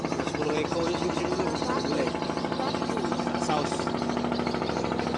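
Boat engine running steadily with a fast, even pulse, and faint voices over it.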